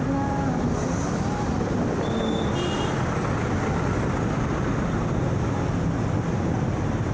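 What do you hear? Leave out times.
Steady road and traffic noise from a moving vehicle in busy street traffic, picked up by a camera on the vehicle's roof.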